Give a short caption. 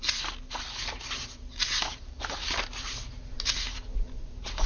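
Pages of a paper photo book being turned one after another, each turn a short papery swish.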